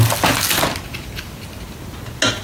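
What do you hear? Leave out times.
Light clicks and taps of small craft pieces being handled on a cutting mat.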